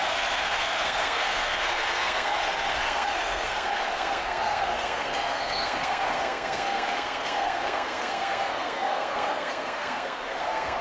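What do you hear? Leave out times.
Large stadium crowd applauding and cheering, with voices shouting or chanting among the clapping.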